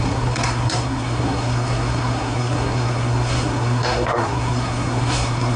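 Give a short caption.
Food sizzling in a frying pan while a spatula stirs it, scraping and clinking against the pan at irregular moments, over a steady low hum.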